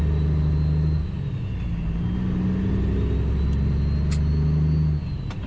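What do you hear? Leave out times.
Cummins ISX diesel in a Kenworth W900L tractor pulling away and running up through the gears. The engine note climbs and dips back at each of about three gear changes, with a high whine rising and falling along with each pull.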